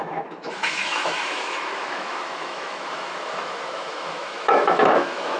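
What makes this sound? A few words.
tap water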